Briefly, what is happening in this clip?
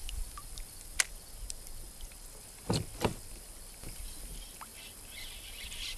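Kayak on the water: scattered light clicks and taps of paddle and gear against the hull.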